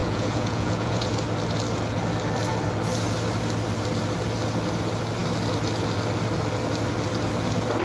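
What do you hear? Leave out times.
Submerged arc welding tractor working a seam.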